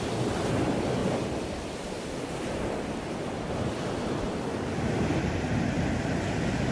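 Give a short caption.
Ocean surf breaking and washing up a sandy beach, with wind gusting on the microphone.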